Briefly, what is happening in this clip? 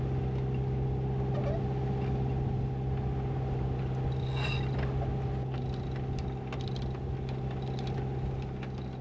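A steady mechanical hum throughout, with scattered clicks and ratcheting from a sailboat's winch being worked.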